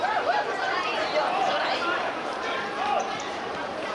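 Players' voices shouting and calling to each other during a small-sided football game, several voices overlapping.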